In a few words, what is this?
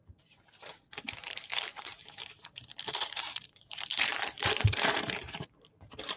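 foil wrapper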